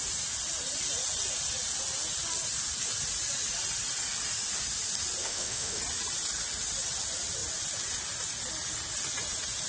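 Meat slices sizzling on a small hot grill plate over a camp stove: a steady hiss.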